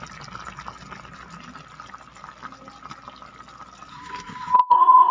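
Pot of crabs and string beans simmering, the liquid crackling and bubbling. About four and a half seconds in, a click, then a loud, steady half-second test-tone beep over TV colour bars.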